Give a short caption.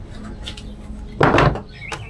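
Hand disassembly of a portable power station: plastic knocks and metal clinks as the screwdriver and screws are handled and the plastic top cover is lifted off.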